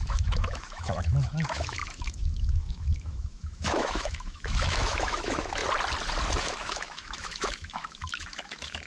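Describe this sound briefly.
Hands splashing and churning shallow muddy water while grabbing for a catfish, in irregular bursts.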